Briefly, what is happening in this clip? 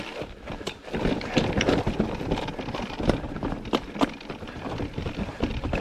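Electric mountain bike riding down a rough trail: tyres over rocks and dirt with a constant clatter of knocks and rattles, and wind noise on the microphone.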